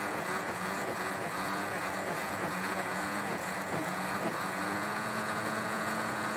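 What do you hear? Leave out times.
Electric blender running, puréeing watermelon chunks with milk; the motor's pitch wavers as the chunks churn.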